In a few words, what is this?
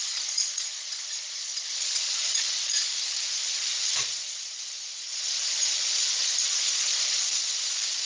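stir-frying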